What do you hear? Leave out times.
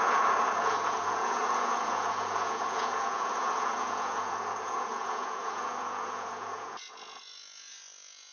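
Electric bench grinder running with a steady whine, easing slightly as it goes.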